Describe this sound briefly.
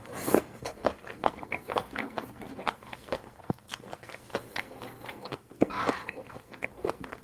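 Close-miked eating sounds: a person chewing mouthfuls of soy sauce egg fried rice and biting into crunchy napa cabbage kimchi. Wet chewing with sharp crunches and clicks at irregular intervals.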